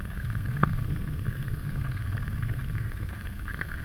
Kaliningrad, Russia, underwater
another point od underwater sound exploration